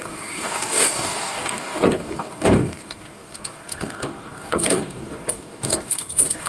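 The boot lid of a Dacia Logan sedan slammed shut with a loud thud about two and a half seconds in, just after a smaller knock. Then a bunch of keys jangling and clicking at the boot lock as it is locked.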